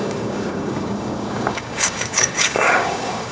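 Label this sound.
metal clamps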